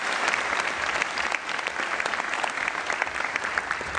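An audience applauding steadily: dense clapping from many hands.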